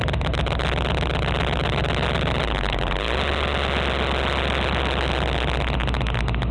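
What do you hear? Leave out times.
Hot rod roadster's exposed engine running through side pipes with a low, steady exhaust note as the car pulls away.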